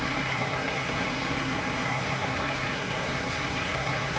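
A motor running steadily: a constant, unchanging hum with several fixed tones.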